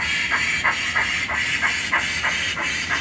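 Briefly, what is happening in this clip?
Sound decoder in a model GWR pannier tank steam locomotive.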